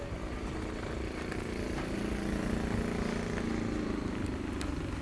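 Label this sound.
vehicle engine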